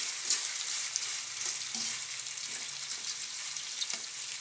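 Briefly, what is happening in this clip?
Pork tocino sizzling and frying in oil in an aluminium wok, a steady hiss, with scattered clicks and scrapes of metal tongs against the pan as the pieces are turned. The meat is nearly done over a lowered flame.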